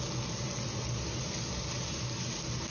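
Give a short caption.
Water bubbling steadily, a dense, even churning sound.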